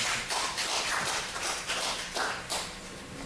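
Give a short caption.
Scattered clapping from a few people.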